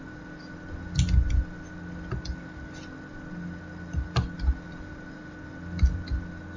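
Irregular clicking of a computer mouse and keyboard: about a dozen scattered clicks, some in quick pairs, over a faint steady hum.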